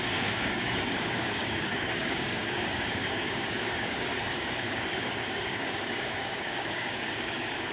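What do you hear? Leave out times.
A container freight train passing close by.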